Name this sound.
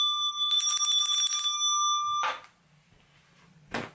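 plastic wrapper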